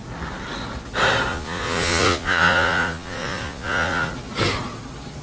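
A man's shaky, gasping breaths as he fights back tears: about five audible breaths in and out, a second or less apart.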